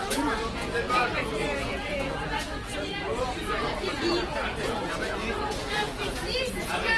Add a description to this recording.
Indoor market. Short soundwalk around the stalls